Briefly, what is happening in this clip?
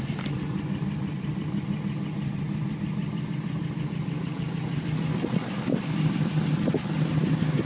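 A 1955 Ford Crown Victoria engine idling steadily with an even low hum.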